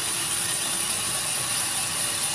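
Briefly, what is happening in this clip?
Band saw running with a steady hiss as its blade cuts a wooden hammer-handle blank along a curved line.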